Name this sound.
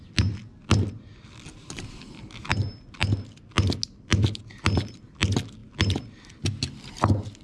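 hammer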